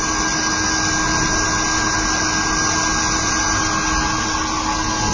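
Steady whir and hum of the PEEK 3D printer's fans running while the print is paused, even throughout with a constant low tone.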